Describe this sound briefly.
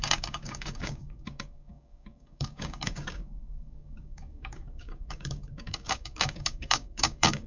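Plastic statue pieces clicking and tapping against each other as a wing and arm are worked into place on a figure. There is a run of small irregular clicks.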